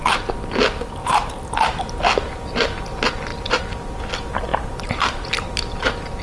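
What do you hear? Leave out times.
Close-miked eating of crunchy food: a person biting and chewing with rapid sharp crunches, in several bouts with quieter gaps between them. A faint steady hum sits underneath.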